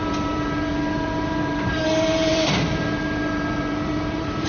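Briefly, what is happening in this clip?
Hydraulic press brake running, with a steady humming whine from its pump unit.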